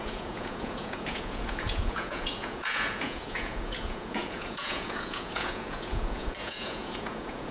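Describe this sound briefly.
Forks and spoons clinking and scraping on plates while fried noodles and chicken are eaten: scattered short clicks.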